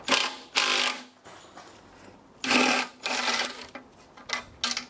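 Cordless impact driver running in several short bursts, buzzing and rattling as it works a bolt on the mower engine's carburettor and fuel tank, loosening it to take the tank off.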